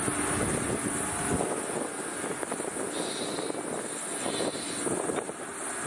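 Heavy diesel engines of a 12-wheel dump truck and a Cat 320D hydraulic excavator running steadily, the truck's bed raised and tipping with soil while the excavator's bucket props it up.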